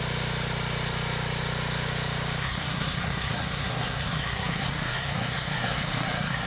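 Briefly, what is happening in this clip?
Troy-Bilt 8000-watt generator's 15 HP Briggs & Stratton engine running steadily at constant speed.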